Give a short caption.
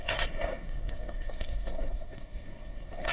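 A long clay blade chopping through strips of polymer clay, its edge striking a glass work mat in a few sharp clicks.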